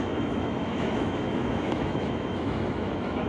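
R160 subway car with Alstom propulsion running through a tunnel, heard from inside the car: a steady, loud rumble of wheels on rail and tunnel noise, with a faint steady high tone over it.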